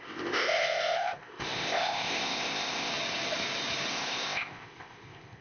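Milling machine spindle starting up with a rising whine, then, after a brief break, running steadily with a loud rushing noise as the bit plunges deeper into the golf ball held in a 3D-printed jig. It cuts off about three-quarters of the way through, leaving low room sound.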